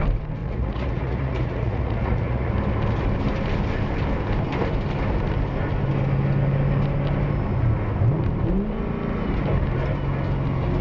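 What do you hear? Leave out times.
Toyota 1UZ-FE V8 in a four-wheel-drive Ford Sierra rally car, heard from inside the cabin, pulling at a steady pitch over continuous tyre and road noise on a dirt track.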